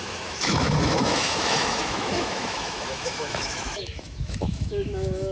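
A person jumping into a pond: a loud splash about half a second in, then water noise that dies away over the next few seconds.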